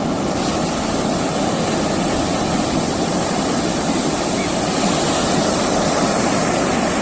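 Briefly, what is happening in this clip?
Sea surf breaking and washing up the beach.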